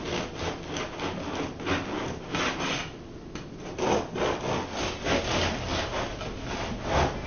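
Güde bread knife with a wavy edge of pointed teeth sawing back and forth through the crust of a loaf, a rasping stroke about two to three times a second, with a short lull a little before the middle.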